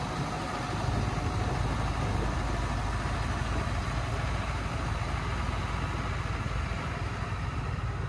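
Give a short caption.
Diesel dump truck carrying soil, driving slowly with its engine running in a low, steady drone.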